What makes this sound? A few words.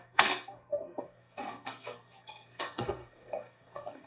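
plastic wrap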